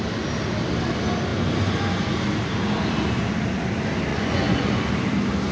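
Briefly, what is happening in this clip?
Steady low rumble of a running escalator under a general hubbub of a busy metro station.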